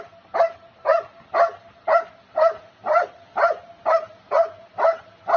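A dog barking in a steady, even rhythm, about two short barks a second.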